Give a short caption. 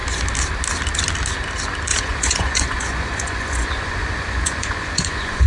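Small screwdriver backing out the screws that hold a laptop's internal battery: faint, irregular light clicks of the bit and screw.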